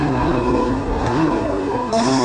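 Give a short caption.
Dirt bike engine revving under way.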